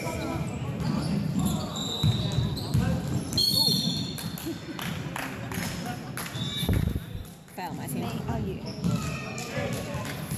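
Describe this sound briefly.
Basketball game in a large, echoing gym: the ball bouncing on the wooden court among many short knocks, under a steady mix of indistinct voices from players and spectators.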